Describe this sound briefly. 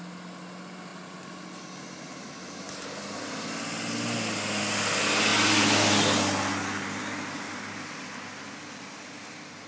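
A van drives past on a flooded road.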